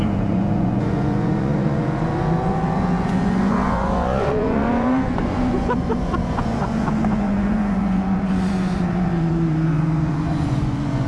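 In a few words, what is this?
motorcycle engine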